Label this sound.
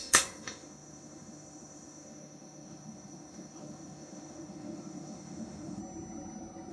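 TIG welder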